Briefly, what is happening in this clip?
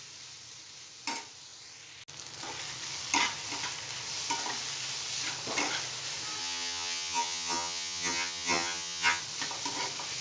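A flat spatula scraping and tossing soaked kurdai strands with fried onion in a kadhai, with short scrapes over a steady frying sizzle.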